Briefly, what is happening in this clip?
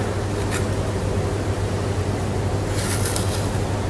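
Pencil scratching marking lines on a dark wood blank, faint, over a steady low hum, with a few light taps.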